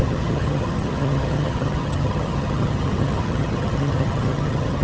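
Steady flight-deck noise of an Airbus A380 in flight: the rush of airflow over the nose and the air-conditioning hum, at an even level, with one faint tick about two seconds in.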